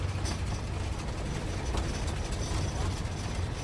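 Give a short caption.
Sports car driving, its engine giving a steady deep rumble with no sharp revs.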